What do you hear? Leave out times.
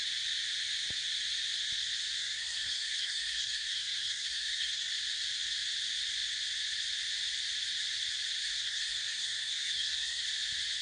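A chorus of insects making a steady high-pitched drone, with a few faint ticks.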